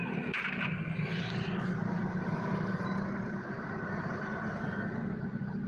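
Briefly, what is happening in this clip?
An engine running steadily at idle, a low continuous hum.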